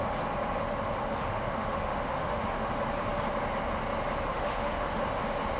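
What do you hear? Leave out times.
Steam locomotive venting steam.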